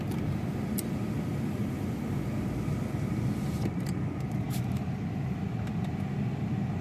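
Steady low hum and rumble inside a parked electric car's cabin, with a few faint light clicks.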